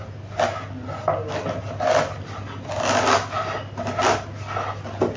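Kitchen knife cutting into a whole ash gourd, sawing through the waxy rind and firm flesh in short scratchy strokes roughly once a second.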